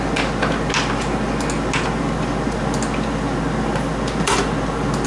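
Sparse, irregular light clicks and taps, about eight of them, the loudest about four and a half seconds in, over a quiet room hum.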